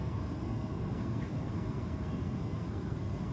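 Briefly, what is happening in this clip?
Steady engine and airflow rumble inside the cabin of a Boeing 737 descending on approach with flaps out.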